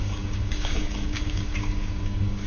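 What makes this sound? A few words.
chewing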